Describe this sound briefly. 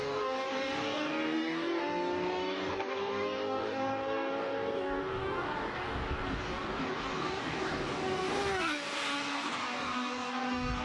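Lamborghini Huracán GT3 race cars' V10 engines at racing speed, the notes rising and falling with acceleration, gear changes and braking, and at times more than one engine at once.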